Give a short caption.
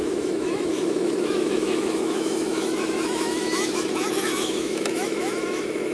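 Radio-controlled 1/14-scale tipper truck driving loaded up a dirt slope, its drive giving a steady pitched drone that wavers a little in pitch.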